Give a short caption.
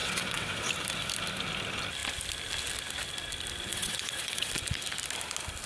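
A sugarcane stalk being twisted and wrung by hand to squeeze out its juice. Its fibres crackle and tick irregularly over a faint steady hiss.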